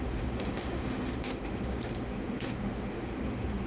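A few short clicks and crinkles of a sheet face mask packet being handled, the loudest about one and a half seconds in, over a steady low room hum.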